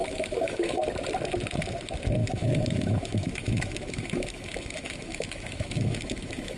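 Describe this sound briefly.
Underwater reef sound: a steady scatter of fine crackling clicks with short swells of moving water.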